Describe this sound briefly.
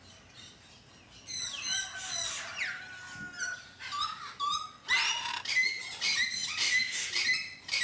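Parrots in an aviary calling and chattering in many short chirps.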